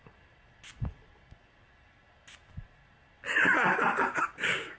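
A light handling thump and two brief faint hisses, then, about three and a half seconds in, a loud breathy vocal outburst from a man lasting about one and a half seconds in two parts.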